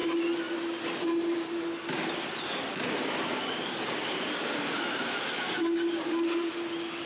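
Several electric off-road RC cars racing, their brushless motors whining and rising and falling in pitch as they speed up and slow down. A steadier, lower whine is heard in stretches.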